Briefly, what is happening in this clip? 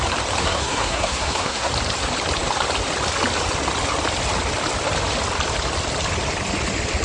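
Fountain jets splashing into a large basin.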